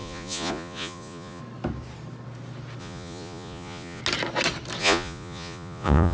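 Interior door with a lever handle being worked: scattered latch clicks and knocks, a few in quick succession past the middle, then the loudest knock and rattle near the end. A faint steady hum runs underneath.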